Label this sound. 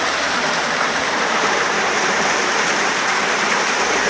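rushing water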